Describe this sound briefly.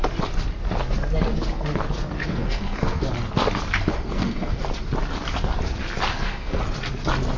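Footsteps of someone walking, irregular short knocks over a low rumble, with other people's voices talking in the background.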